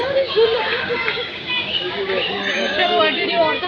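Children playing and calling out, several voices overlapping in a steady babble.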